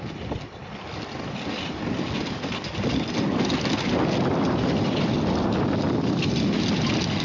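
Dog sled running over hard, crusted snow and ice behind a husky team, its runners scraping and rattling in a steady rumble that gets louder about three seconds in.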